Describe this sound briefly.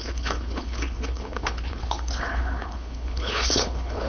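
Close-miked eating of a sotteok-sotteok skewer, sauce-coated rice cakes and sausage: biting and wet, sticky chewing with many small irregular mouth clicks. A steady low hum runs underneath.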